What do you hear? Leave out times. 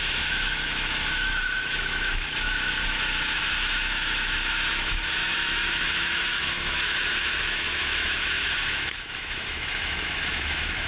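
Racing kart engine running hard at speed, heard from on board the kart.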